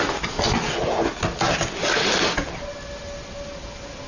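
Cardboard shipping box being opened by hand: a run of short rustles and scrapes of cardboard during the first two and a half seconds, then it goes quiet.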